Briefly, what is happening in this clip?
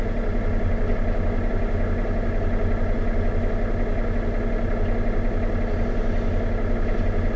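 Diesel railcar engine idling steadily while the train stands at a station, heard from inside the carriage as a constant low hum.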